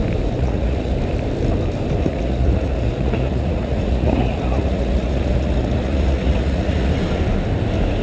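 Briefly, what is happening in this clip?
City street ambience: a steady low rumble of traffic and microphone noise from a camera carried on foot.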